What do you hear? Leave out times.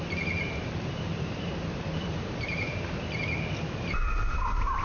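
Outdoor wildlife ambience.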